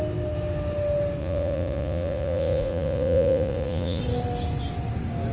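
JR West 207 series 1000-subseries electric train's traction motors and inverter whining in a tone that slowly falls in pitch as the train slows for a station stop, over the low rumble of wheels on rail. A couple of brief high squeaks come about three and a half seconds in.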